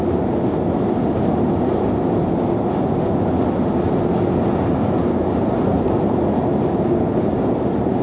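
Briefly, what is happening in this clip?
Steady tyre and wind noise inside a Nissan Leaf electric car cruising at expressway speed, with no engine sound.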